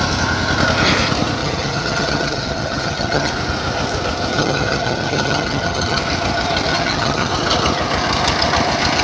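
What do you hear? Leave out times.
Single-cylinder diesel engine of a Kubota walk-behind tractor running steadily under load with a fast, even chug while it drags its cage wheels and plough through a flooded paddy.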